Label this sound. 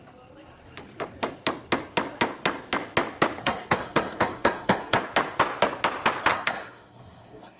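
hammer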